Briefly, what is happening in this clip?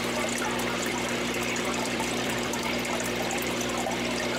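Steady hiss with a low, even hum underneath and a few faint scattered clicks.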